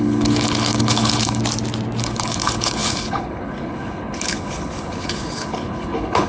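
Cardboard packaging and its paper wrapping being handled as a small mouse is unpacked: quiet, irregular crinkling and rustling with small clicks. A single sharp click about six seconds in, as the mouse is handled on the desk.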